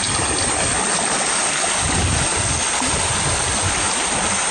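Fast-flowing, muddy river water rushing past a moving boat, a steady wash of noise with an uneven low rumble.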